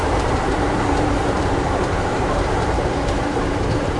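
Amtrak passenger coach running fast on the rails: a steady rumble of wheels and running gear, heard from inside the car.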